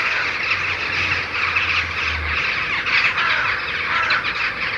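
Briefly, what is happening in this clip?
A large flock of birds calling all at once overhead.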